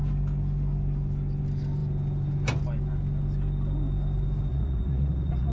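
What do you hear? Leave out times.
Inside a BTS Skytrain car standing at a station: a steady low hum from the car's equipment.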